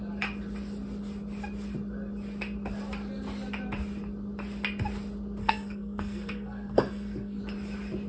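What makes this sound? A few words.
rolling pin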